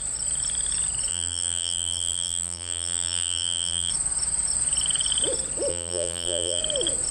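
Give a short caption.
Frogs croaking in a steady run of short repeated calls.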